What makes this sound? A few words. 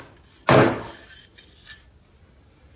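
wood knock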